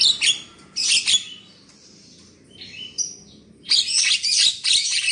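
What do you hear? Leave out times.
Javan myna (jalak kebo) lure-call recording.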